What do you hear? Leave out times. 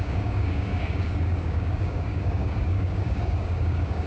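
Cabin noise of a RapidKL MRT Kajang Line metro train running between stations, heard from inside the passenger car: a steady low rumble and hum of the wheels on the rails and the running gear.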